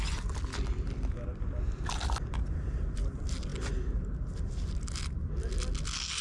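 Scraping and crunching handling noises as a gloved hand moves a caught remora about on rough rock, in short bursts, the loudest near the end, over a steady low rumble.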